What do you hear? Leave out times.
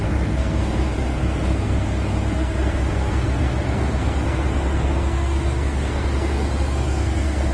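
Diesel engine of a Hamm tandem asphalt roller running steadily, a heavy low rumble.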